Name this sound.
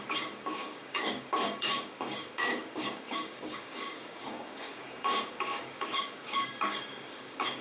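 spatula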